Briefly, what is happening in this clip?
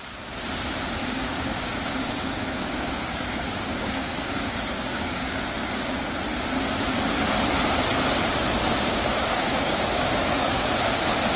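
Artificial park waterfalls pouring into pools: a steady rush of falling water.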